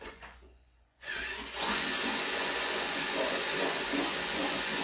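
Cordless drill boring a hole through a drum lid: it starts about a second in, runs up to a steady speed with a high whine, and stops suddenly at the end.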